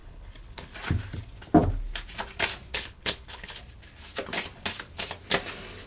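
A small deck of rune oracle cards being shuffled by hand: a run of light, irregular card clicks and flicks, with a soft knock about one and a half seconds in.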